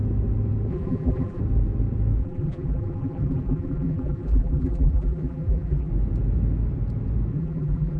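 Steady engine and road drone heard from inside a moving vehicle, a low rumble with faint steady engine tones above it.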